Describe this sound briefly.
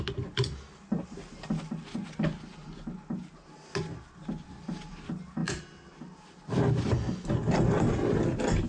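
Steering track rod parts being handled on a wooden workbench: scattered clicks and knocks of metal on wood.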